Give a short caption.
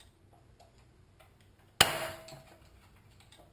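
Hammer tapping a screwdriver against the governor's retaining ring inside a Honda-clone engine crankcase, pounding the ring loose.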